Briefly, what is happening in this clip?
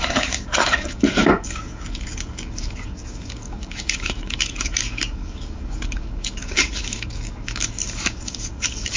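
Hands handling smartwatch packaging: several bursts of crinkling and tearing of plastic wrap and paper.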